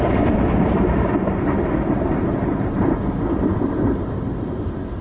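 Thunder rumbling, loud at the start and fading slowly.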